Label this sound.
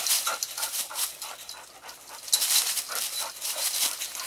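dog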